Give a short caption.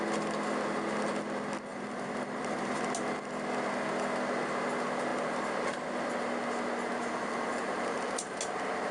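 Karosa B731 city bus's diesel engine and drivetrain heard from inside the bus while it drives.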